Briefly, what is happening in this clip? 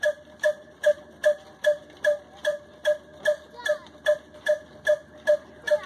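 Old black desi single-cylinder slow-speed diesel engine running under load, driving a flour mill.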